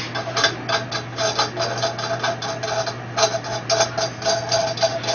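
Steel nuts being spun by hand down a threaded steel bolt, clicking and rattling on the threads in quick, irregular ticks with a light metallic ring.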